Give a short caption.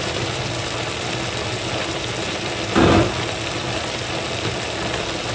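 Sliced zucchini, carrot and tomato sizzling gently in an enamelled cast-iron pan.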